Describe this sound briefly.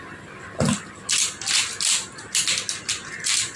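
Plastic Pyraminx puzzle being turned fast in a speed-solve.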